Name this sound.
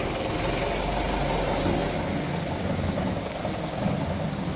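truck engine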